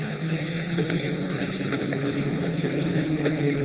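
Racing touring cars' turbocharged four-cylinder engines running on track, a steady engine note held at high revs.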